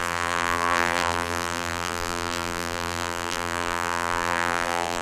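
Studded bicycle tyres rolling at speed on wet pavement, a steady hiss, with wind rumbling on the microphone.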